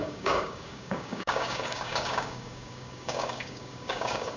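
A Breville electric kettle handled with a couple of short knocks in the first second and a half, then hot water poured from it into a glass bowl, a soft trickle and splash near the end. A faint low hum runs underneath from about one and a half seconds in.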